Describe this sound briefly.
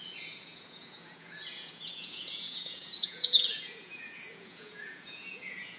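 Songbirds singing.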